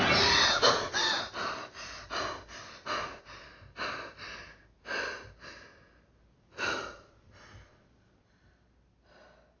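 A woman panting and gasping in fright, quick breaths at first that slow, grow softer and fade out over about eight seconds.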